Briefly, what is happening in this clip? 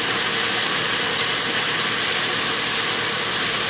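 Chickpea and boiled-egg masala frying in oil in a nonstick pan, being browned: a steady sizzle with a few faint clicks and pops.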